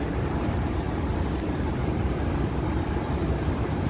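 City street traffic: a steady low rumble of car engines and tyres.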